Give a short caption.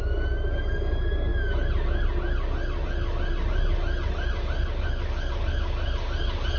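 Emergency vehicle siren heard from inside a double-decker bus.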